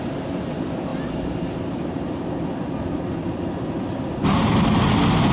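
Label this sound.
balloon burner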